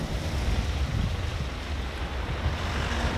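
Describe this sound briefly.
Wind buffeting the microphone in a deep, uneven rumble over a steady outdoor hiss.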